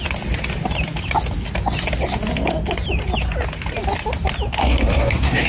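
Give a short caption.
A hen scratching and pecking at dry ground and leaf litter, a patter of small scratches and ticks.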